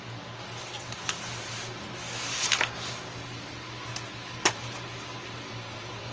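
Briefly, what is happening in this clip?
Doll packaging being handled.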